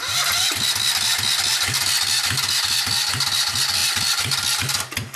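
Yanmar 2GM two-cylinder marine diesel cranked by its electric starter on a cold start without preheating: an even chugging at about four to five compression pulses a second over a steady starter whine, stopping suddenly after about five seconds without the engine catching. It needs a little more throttle to fire.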